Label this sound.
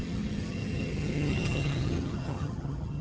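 motorbike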